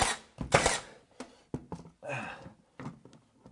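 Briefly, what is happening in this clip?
Battery-powered Milwaukee M18 nailer firing nails through a plywood rail into the wall, five sharp shots: two in quick succession, a pause.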